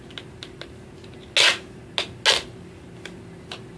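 Duct tape being pulled off the roll in three short rips in the middle, the first and last loudest, among light handling clicks.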